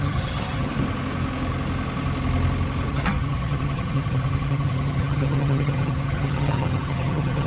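An engine idling steadily, with one short sharp click about three seconds in.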